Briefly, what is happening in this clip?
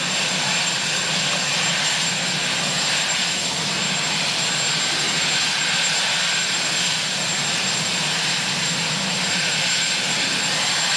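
Marine One, a Sikorsky VH-3 Sea King twin-turbine helicopter, running steadily while parked on the ground.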